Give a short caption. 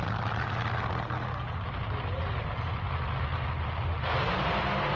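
Drag-racing car engine running loud, a dense rapid crackle over a deep steady drone.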